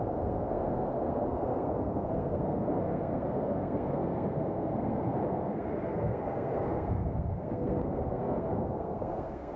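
Airflow rushing over a paraglider's on-board camera microphone in flight: steady low wind noise that dips briefly near the end.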